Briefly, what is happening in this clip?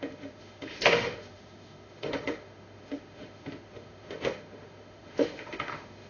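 Irregular clicks and knocks of hard plastic parts of a washing-machine door being handled and fitted together.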